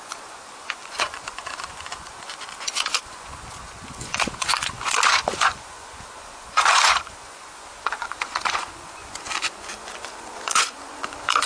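A hard plastic toy police motorbike being stomped and crushed under heavy platform boots: a series of sharp plastic cracks and crunches against the pavement, irregularly spaced, with a longer crunch midway and the loudest snap near the end.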